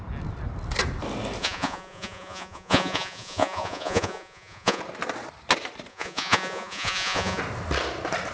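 Skateboards being skated: a series of sharp wooden clacks from boards popping and landing, with wheels rolling on hard ground near the end.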